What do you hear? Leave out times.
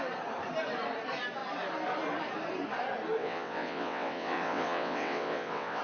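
Many people chatting at once in a large room, the voices blending into an indistinct hubbub.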